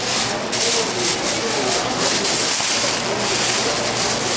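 Plastic bag crinkling and rustling in quick bursts as a gloved hand inside it scoops chopped sundae (Korean blood sausage) off a wooden board, with one sharp knock about three seconds in.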